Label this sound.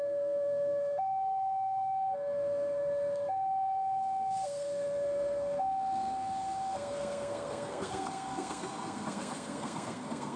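level crossing alarm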